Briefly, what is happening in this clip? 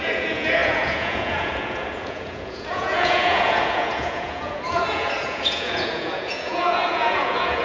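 A futsal ball being kicked and bouncing on a hard indoor court, with a few short thuds that echo in a large sports hall. Continuous talking, most likely commentary, runs over most of it.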